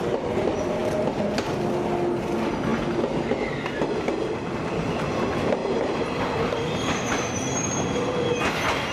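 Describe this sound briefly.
Train running close past along a station platform, its wheels clicking over rail joints, with a few brief high-pitched wheel squeals in the later part.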